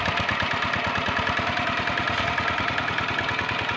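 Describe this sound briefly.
Single-cylinder Dongfeng diesel engine of a two-wheel hand tractor running with a steady, rapid beat, under load as the tractor's cage wheels pull it through paddy mud.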